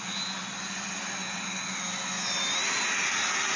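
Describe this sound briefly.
Homemade tricopter's motors and propellers whirring as it flies.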